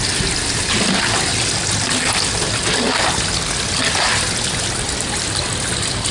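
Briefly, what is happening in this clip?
Floodwater trickling and dripping around a flooded footpath, with scattered sharp splashes throughout.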